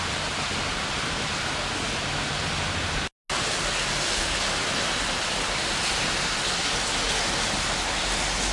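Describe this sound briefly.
Steady rushing, splashing water noise from an aquarium's filter or aeration.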